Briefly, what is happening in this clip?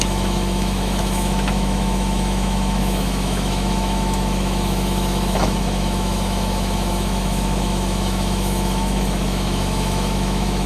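Mahindra 1626 compact tractor's diesel engine running at a steady speed, with a few brief knocks.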